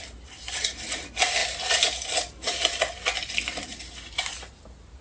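Small paper cards rustling and crinkling as a hand rummages through them inside a ceramic mug: faint and intermittent, with a few light ticks, stopping about four seconds in.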